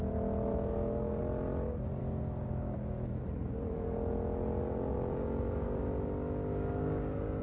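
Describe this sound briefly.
Yamaha MT-07's 689 cc parallel-twin engine under way, its note climbing with the throttle and falling on gear changes and throttle roll-offs several times.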